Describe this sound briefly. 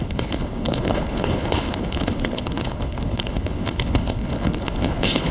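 Open fire burning, a steady hiss with irregular sharp pops and cracks.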